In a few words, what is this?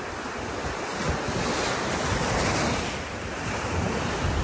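ocean waves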